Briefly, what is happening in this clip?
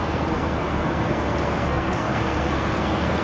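Steady outdoor traffic noise.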